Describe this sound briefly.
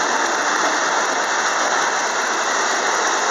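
Freight train of hopper wagons passing.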